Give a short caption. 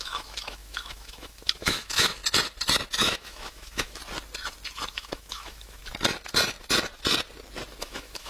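Close-up crunching bites and chewing of a thick, porous disc of freezer frost. The crunches come in quick clusters of sharp strokes, with short pauses between bites.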